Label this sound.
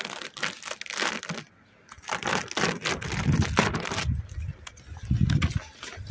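plastic sheet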